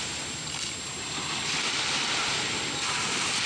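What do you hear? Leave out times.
Small ocean waves breaking and washing up on the beach.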